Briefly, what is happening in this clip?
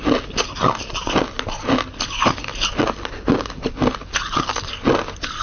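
Crushed ice being bitten and chewed close to a clip-on microphone: a quick, irregular run of sharp, crisp crunches.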